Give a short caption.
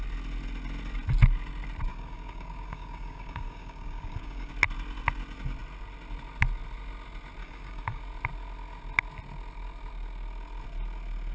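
1996 Honda CR250's two-stroke single-cylinder engine being ridden hard, revving up through the gears and dropping back between shifts.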